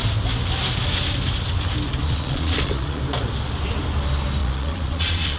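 Steady low rumble of background noise at a street food stall, with two sharp clicks a little past the middle.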